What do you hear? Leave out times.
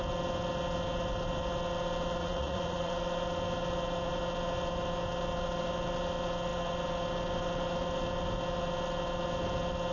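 Onboard audio from a radio-controlled F-22 Raptor profile model: the motor and propeller whine steadily at constant throttle.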